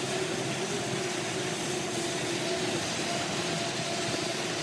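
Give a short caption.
Freight train of tank cars rolling past.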